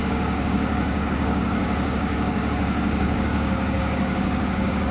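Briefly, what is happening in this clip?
Band sawmill running steadily, its motor humming as the band blade saws through a large burled log.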